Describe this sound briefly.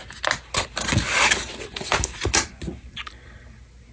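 Paper sticker sheets handled and a sticker peeled off and pressed down.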